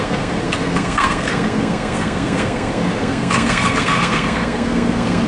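Kitchen knife cutting crispy bacon on a cutting board: a sharp knock of the blade on the board right at the start, another about a second in, and a cluster of light crunching taps around three and a half seconds in, over a steady low hum.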